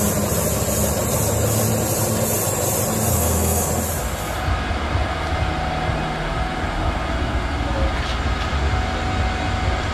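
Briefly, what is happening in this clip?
Milling machine skimming the deck face of an aluminium Brodix V8 cylinder head, taking about 6 thou off to clean up where a piston struck it.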